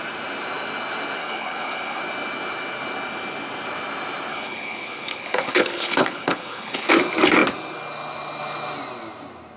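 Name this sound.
hot air gun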